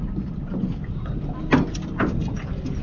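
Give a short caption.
Small boat's tiller outboard motor running steadily as the boat moves, with wind on the microphone. A few short sharp knocks cut through the drone.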